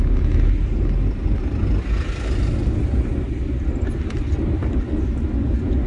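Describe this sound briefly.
A car being driven, heard as a steady low rumble of engine and road noise.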